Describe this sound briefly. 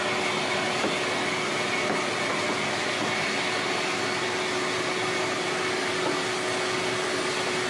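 Hyla water-separator vacuum cleaner running steadily as its nozzle is passed over piano keys, a steady hum under the rush of air.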